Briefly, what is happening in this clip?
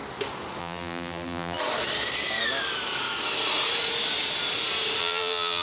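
Abrasive chop saw (cut-off saw) cutting through a metal bar.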